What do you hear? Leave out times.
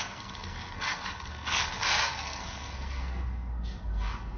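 Team Losi JRX2 electric RC buggy driven on a hardwood floor: its motor and gears whir in repeated spurts of throttle, with knocks and scrapes from the car.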